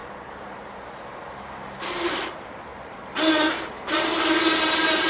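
Winch motor pulling the cable in three bursts, each a steady whine: a short pull about one and a half seconds in, then two longer pulls close together. The last runs on to the end. The winch is hauling a log on its cart up onto a bandsaw mill.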